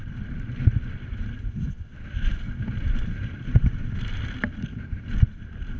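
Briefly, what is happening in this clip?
Mountain bike ridden fast downhill on dirt trail, heard from a camera on the bike.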